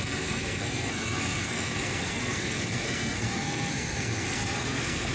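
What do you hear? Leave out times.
Steady wind rumble on the microphone, an even outdoor noise with no single distinct event.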